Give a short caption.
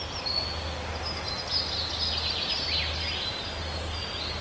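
Songbirds singing: high trilled phrases that fall in pitch, repeated several times, over a faint steady low hum.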